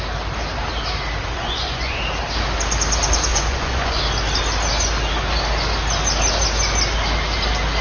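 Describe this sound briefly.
Steady hiss of heavy rain with wild birds calling over it.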